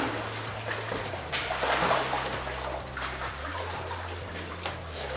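Pool water splashing and sloshing as a large alligator lunges half out of it to grab meat. There is a burst of splashing right at the start and another about one and a half seconds in.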